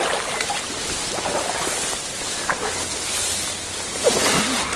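Steady hiss of a small creek's running water, with a few faint clicks and rustles.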